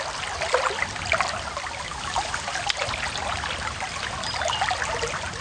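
River water trickling and rippling around a wading angler's legs, with small splashes as his hands lower a caught chub into the current to release it.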